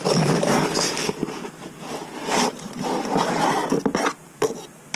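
Boxes and packaged parts being handled and moved: irregular rustling and scraping with several sharp knocks.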